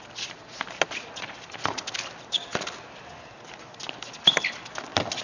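Sneakers scuffing and patting on a concrete court, with sharp knocks of a soccer ball being kicked, the loudest about four and a half seconds in. A couple of short high squeaks come through near the middle and again about four and a half seconds in.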